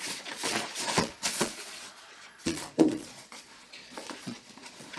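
Cardboard box and packed accessories being handled during unpacking: irregular rustling, scraping and light knocks, the loudest knocks about one and three seconds in.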